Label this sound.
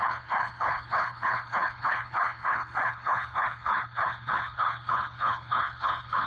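model train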